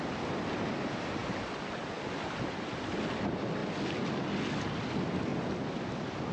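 Ocean surf washing and breaking around a wader in shallow water, steady throughout, with wind buffeting the microphone.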